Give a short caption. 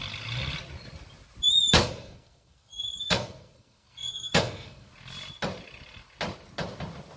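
Heavy earthmoving machinery at work.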